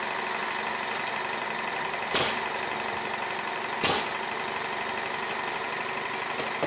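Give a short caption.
An air compressor runs steadily with a whining hum.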